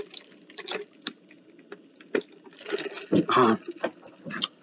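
A man sipping a drink through a plastic straw, with small mouth clicks and swallows. About three and a half seconds in comes a louder breathy exhale with a brief voiced sound.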